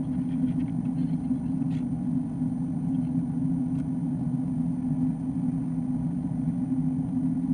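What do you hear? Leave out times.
Steady cabin drone inside an Airbus A330-200 in flight, engine and airflow noise heavy in the low end and unchanging throughout.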